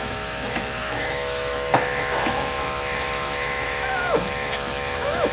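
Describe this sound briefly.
Corded electric dog grooming clippers running with a steady buzz as they shave a dog's coat, with a few light clicks and knocks over it.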